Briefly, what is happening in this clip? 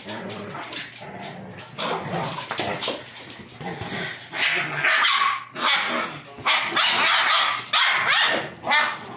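Several dogs play-fighting, a Great Dane puppy and small dogs among them, with barks, yips and growly vocal noise mixed with scuffling.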